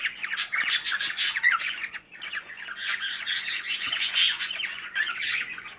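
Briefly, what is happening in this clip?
Several cockatiels chattering and squawking without a break, a dense run of short overlapping calls and whistles.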